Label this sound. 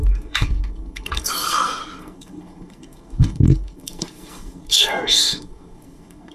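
drinking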